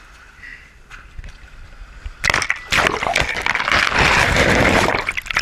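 Water splashing and sloshing around a GoPro as it is dipped into shallow lake water, starting suddenly about two and a half seconds in and running for about three seconds, full of crackling clicks.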